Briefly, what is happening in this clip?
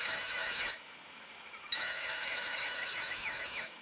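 Bench grinder wheel grinding a steel cleaver blade made from leaf spring, giving a loud shrill screech in three long stretches.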